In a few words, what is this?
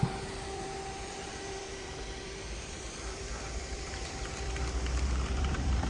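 motor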